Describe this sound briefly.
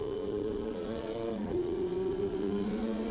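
Yamaha Banshee 350's twin-cylinder two-stroke engine being ridden, its revs climbing and dropping back over and over with throttle and gear changes.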